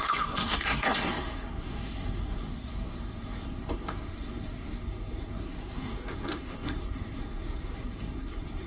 A sound of an old vending machine with a cool BWAH sound
bwah, machine